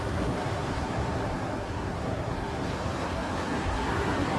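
Steady outdoor ambience: an even wash of noise with faint, scattered distant voices of a crowd in it.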